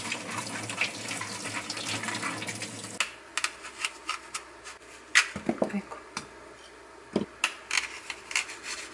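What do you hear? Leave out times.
Kitchen handling sounds.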